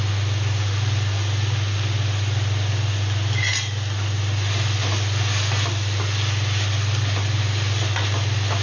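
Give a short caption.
Shredded cabbage, carrot and onion sizzling in a non-stick wok while a wooden spatula stirs and scrapes them, with many small scraping ticks over a steady low hum.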